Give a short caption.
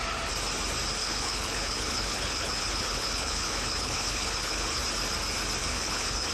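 Fire trucks' diesel engines idling, a steady rumble.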